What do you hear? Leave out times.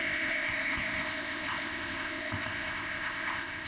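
Steady electrical hum with a hiss.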